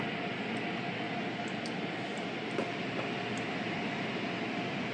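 Water jets of an automatic car wash spraying against the car's windows, a steady rushing hiss heard from inside the car. A faint steady tone runs underneath, and a short sharp knock sounds near the three-second mark.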